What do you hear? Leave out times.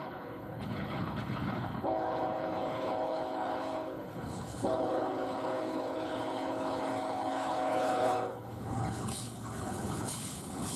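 Lead diesel locomotive's air horn, a GE ES44AC, sounding several blasts for the grade crossing.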